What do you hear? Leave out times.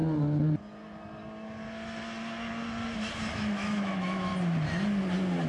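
Škoda Felicia rally car's engine at high revs as it drives past at stage speed, the note held high for long stretches.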